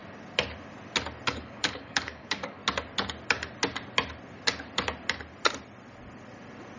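Typing on a computer keyboard: a quick run of separate keystroke clicks lasting about six seconds, with a short gap about half a second in, then stopping.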